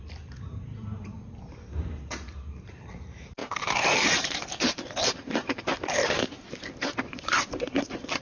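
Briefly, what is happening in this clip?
Close-miked mukbang eating sounds of mutton leg with rice.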